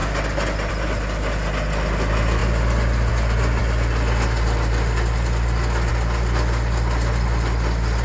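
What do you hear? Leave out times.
Small riding farm tractor's engine running steadily under load as it pulls an onion digger through the rows.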